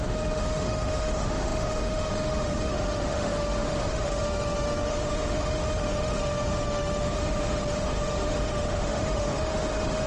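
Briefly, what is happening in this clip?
A micro long-range FPV quadcopter's motors give a steady, unchanging whine as it holds climbing throttle. Loud, even hiss from the analog FPV recording lies under the whine.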